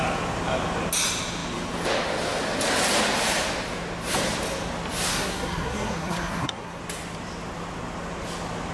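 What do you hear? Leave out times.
CIDAN Futura Plus 30 sheet-metal folding machine at work: a steady machine hum with repeated clanks and thuds of metal as the sheet is clamped and folded.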